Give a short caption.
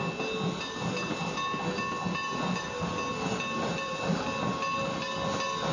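Strasburg Rail Road passenger coaches rolling slowly past, with a steady rumble, scattered clicks of the wheels on the track, a thin steady high whine and a hiss of steam.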